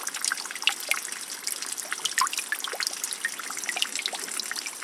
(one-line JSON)
{"title": "1/the weeps rock - sile little creek", "date": "2009-12-01 12:50:00", "latitude": "41.17", "longitude": "29.63", "altitude": "6", "timezone": "Europe/Istanbul"}